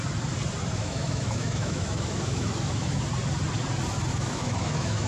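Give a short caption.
Steady outdoor background noise: a low rumble with a hiss over it, even throughout, with no distinct calls or knocks standing out.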